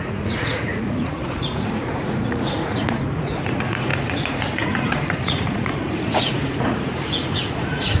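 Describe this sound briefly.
Small birds chirping.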